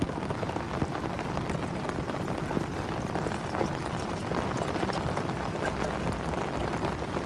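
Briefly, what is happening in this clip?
Heavy rain falling steadily on a plastic tarp shelter, an even hiss of rain with a dense patter of drops hitting the sheeting.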